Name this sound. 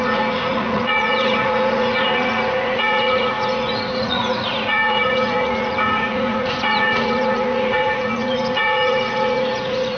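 church bell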